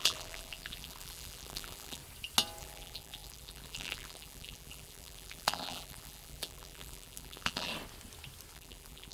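Bottle gourd koftas deep-frying in oil in a large iron kadhai, a faint steady crackle, while a round perforated metal skimmer scrapes and knocks against the pan about six times, one knock a few seconds in ringing briefly.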